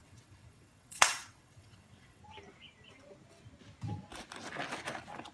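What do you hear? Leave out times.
Handling noises at a tin bee smoker being loaded and lit.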